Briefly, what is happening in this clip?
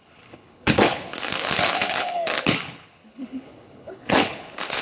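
Consumer aerial fireworks firing.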